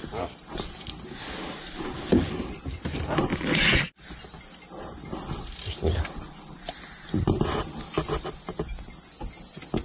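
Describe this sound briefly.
Steady high-pitched chorus of night insects, with a few sharp knocks.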